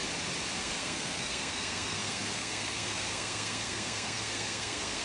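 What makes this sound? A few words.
ambient noise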